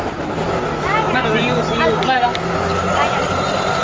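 People's voices calling out, unintelligible, over city street noise with a steady vehicle hum.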